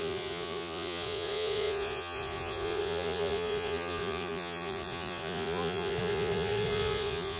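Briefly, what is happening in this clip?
Electric straight grinder running with a steady whine that sags and recovers slightly in pitch as it is loaded, grinding into a steel needle-roller bearing cage with a hissing scrape in several stretches.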